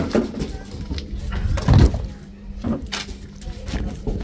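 A heavy thump about two seconds in, with scattered light knocks and rustling around it and a faint steady hum underneath.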